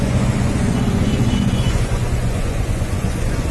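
Skoda Fabia's engine idling with a steady low rumble during an HHO engine carbon-cleaning treatment.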